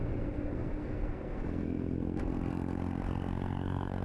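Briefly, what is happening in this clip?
155 cc single-cylinder motorcycle engine running steadily at an even pitch, with no revving up or down.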